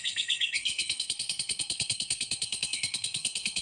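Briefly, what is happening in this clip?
Masked lovebird giving short, sharp chirps that come closer together.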